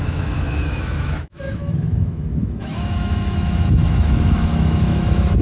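Small electric motors of a Huina radio-controlled model excavator whining as it works. The sound breaks off sharply about one and a half seconds in, then a steady whine comes back with two knocks.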